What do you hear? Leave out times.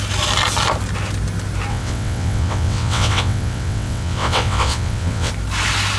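Paper and card of a pop-up book rustling and scraping as its pages are turned and its fold-up scenes and pull-tab figures are moved by hand, in scattered short strokes.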